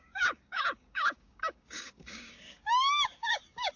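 Hard, high-pitched laughter from women in short whooping bursts, about three a second, each falling in pitch, with one longer, louder whoop about three seconds in.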